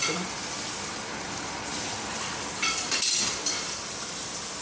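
Chilli chicken frying in a stainless steel pan with a steady sizzle as a metal spoon stirs it, with a brief loud clatter about three seconds in.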